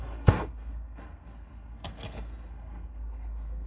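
Handling noise from a chrome gooseneck faucet spout being swung round on its swivel joint: a sharp knock about half a second in and a softer rub or clatter around two seconds, over a low steady hum.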